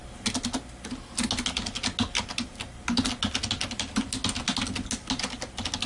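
Typing on a computer keyboard: a run of quick, irregular keystrokes.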